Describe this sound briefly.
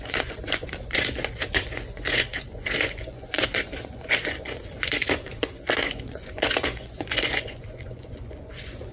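A hand-twisted glass spice grinder grinding.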